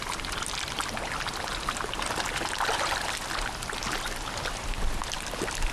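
Water trickling and splashing steadily, dotted with many small quick pops, with a few louder low bumps near the end.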